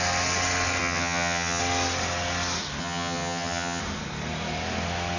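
An engine running steadily, its pitch dipping about three seconds in and rising again near the end.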